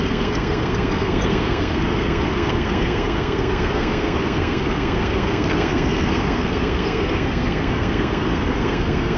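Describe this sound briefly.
Steady rush of wind on the microphone mixed with the wash of a wind-rippled river.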